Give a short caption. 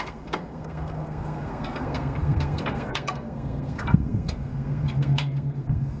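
Air impact wrench with a long socket running on the tow-hook nuts of a truck bumper, with sharp metallic clicks.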